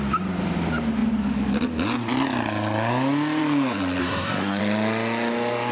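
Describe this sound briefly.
Cooper Climax T45's Coventry Climax FPF 2.0-litre inline-four racing engine, loud and close, its revs swinging up and down through gear changes.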